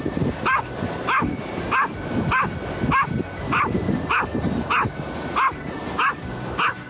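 A dog barking over and over at an even pace, about three barks every two seconds, thirteen in all.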